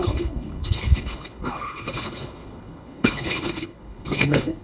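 Metal shovel blade chopping and scraping into gravelly soil, about five strokes with a short pause in the middle.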